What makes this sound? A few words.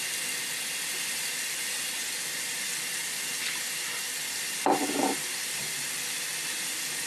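water tap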